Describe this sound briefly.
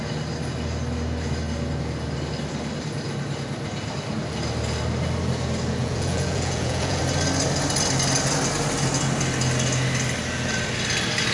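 A motor vehicle's engine running close by.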